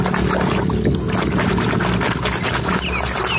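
Water splashing and sloshing as a hand scrubs muddy toy cars in a tub of water, with many small irregular splashes over a steady low hum. A few short high chirps come in near the end.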